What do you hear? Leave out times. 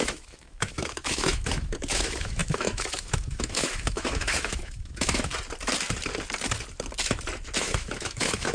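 Dense, irregular crackling and crunching of ice and snow.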